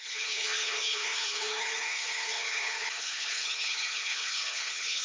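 Angle grinder with an abrasive cutting disc cutting through the steel wall of an old gas cylinder: a steady high whine with a gritty grinding hiss, whose pitch shifts a little about three seconds in.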